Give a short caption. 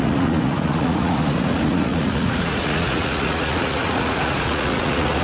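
Pickup truck engine idling steadily, a low even rumble under general outdoor noise.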